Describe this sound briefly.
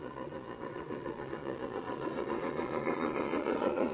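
G-scale model trains rolling along garden-railway track.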